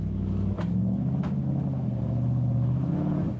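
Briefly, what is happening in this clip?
Land Rover Discovery's V8 engine revving up and down under load as the truck climbs a steep bank out of a creek.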